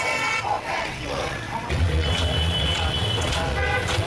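Vehicle horns tooting in street traffic over crowd voices: a short honk right at the start and another just before the end. About two seconds in, a louder low rumble sets in abruptly.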